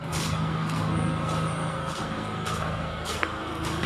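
A steady low mechanical hum, like an engine running, with short scuffing steps at a walking pace over it, about every half second.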